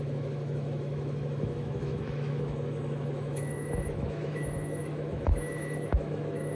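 Samsung microwave oven running with a steady low hum that dies away near the end. From about halfway come short high beeps about once a second, and there are three dull thumps near the end.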